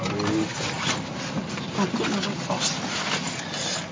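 Steady road and engine noise inside a moving car's cabin, with faint, muffled voices talking briefly near the start and again around the middle.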